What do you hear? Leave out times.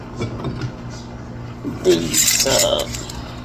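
Hard kitchenware being handled and moved.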